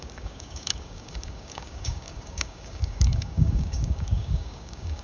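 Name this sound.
wind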